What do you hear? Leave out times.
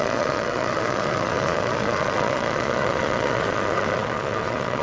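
Diesel semi-truck engines idling close by, a steady rumble.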